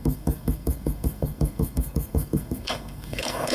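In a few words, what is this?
coloured pencil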